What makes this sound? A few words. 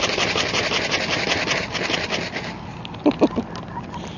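rustling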